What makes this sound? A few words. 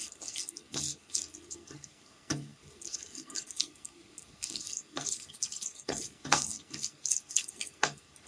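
hand mixing food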